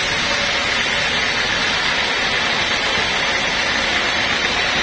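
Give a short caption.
Band sawmill blade sawing lengthwise through a teak log: a steady, loud sawing noise.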